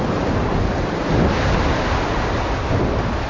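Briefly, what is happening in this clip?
Steady wind noise on the microphone over the wash of surf against a saltwater jetty.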